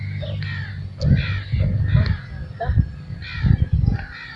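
Crows cawing, a short harsh call repeated many times, over low rumbling thumps.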